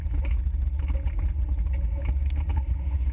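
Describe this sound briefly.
Engine of an off-road 4x4 running steadily at low trail speed, heard through a vehicle-mounted camera, with a heavy low rumble and occasional knocks and rattles over the bumps.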